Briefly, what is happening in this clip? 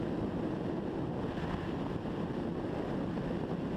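Motorcycle engine cruising at a steady speed, its drone holding one pitch, with wind rushing over the microphone.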